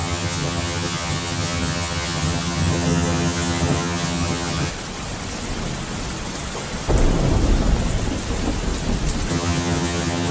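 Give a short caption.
Steady rain with several low rolls of thunder.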